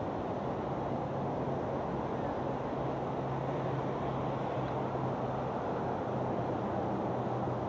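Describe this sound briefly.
Steady distant vehicle rumble with a low, even hum, mixed with wind noise on the microphone.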